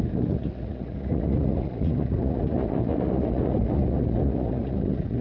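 Wind buffeting the GoPro's microphone: a loud, uneven low rumble.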